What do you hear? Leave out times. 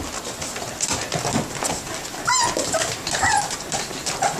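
Four-week-old puppies playing, giving a few faint whimpers.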